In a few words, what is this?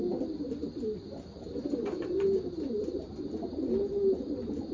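pigeon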